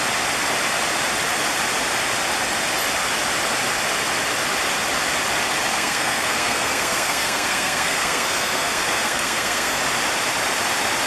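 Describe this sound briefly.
Shallow river rapids rushing over stones: a steady, even hiss of running water that does not change.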